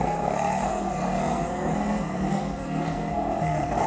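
Small pickup truck's engine revving hard while drifting, its pitch rising and falling repeatedly.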